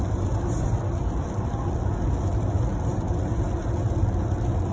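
Steady road noise inside a moving car's cabin at expressway speed: tyres running on a wet road with the engine underneath, a constant low rumble.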